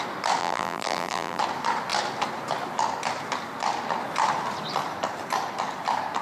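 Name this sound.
horse hooves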